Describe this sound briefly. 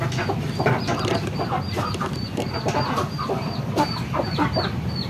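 A flock of chickens clucking.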